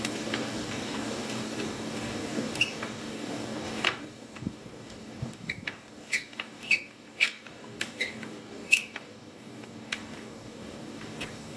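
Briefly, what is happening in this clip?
Screwdriver working the screws of a licence plate on a motorhome's rear wall.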